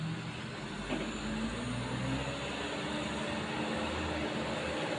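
A loaded truck's diesel engine runs steadily, its drone creeping slightly up in pitch, over low road rumble. There is a short click about a second in.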